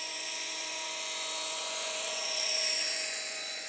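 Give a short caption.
Electric RC model helicopter (an Align T-Rex 500 under a scale Bell 212 body) flying: a steady high motor-and-gear whine, its tone sweeping as the model passes back and forth.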